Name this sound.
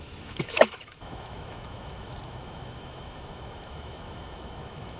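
knock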